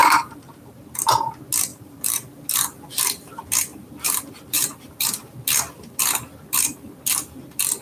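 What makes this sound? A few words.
ratchet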